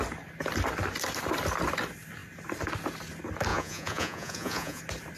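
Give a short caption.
Kittens scrambling and clawing on a cat scratcher slide: irregular scratching and crinkling, with the patter and light knocks of paws landing.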